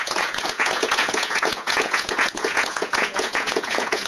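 Audience applauding: many hands clapping densely and without a break.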